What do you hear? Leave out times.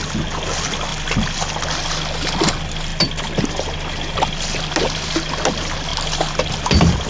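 Water sloshing and trickling around a small fishing boat over a low steady hum.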